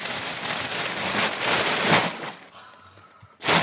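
Black plastic trash bag rustling and crinkling as it is handled, loud for about two seconds, then quieter, with another short crinkle near the end.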